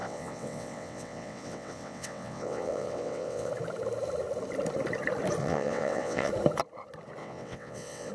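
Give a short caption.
Scuba breathing heard underwater: a diver's regulator.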